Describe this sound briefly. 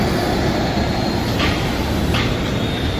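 City buses, among them an electric trolleybus, running past in street traffic.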